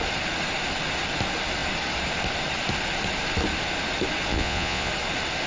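Steady faint hiss of an open microphone in a quiet room, with a few light clicks and soft low knocks scattered through it.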